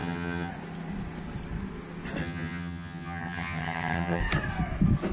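Hands handling food on a plate at a table, with short knocks and a thump about five seconds in. A drawn-out call rises and falls in the background a little past the middle.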